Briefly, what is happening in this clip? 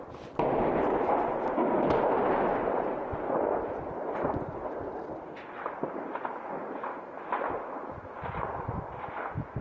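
Gunfire and heavier blasts in urban combat: a running crackle of shots.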